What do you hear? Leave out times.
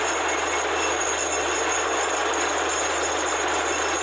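Borewell drilling rig running: a loud, steady, unbroken machine noise over a low hum, with no change in pace.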